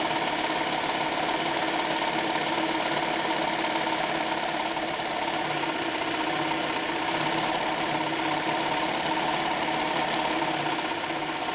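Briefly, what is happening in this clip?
Singer 316G electric sewing machine running steadily at speed, sewing decorative zigzag and pattern stitches through fabric.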